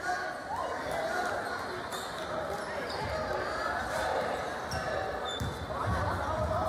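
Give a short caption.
Basketball being dribbled on a hardwood gym court, its bounces repeating throughout under indistinct voices of players and spectators, all echoing in a large gym.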